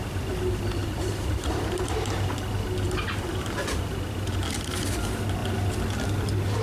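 A quiet stretch: a steady low hum with scattered faint clicks and short scratchy rustles, and no clear dove call.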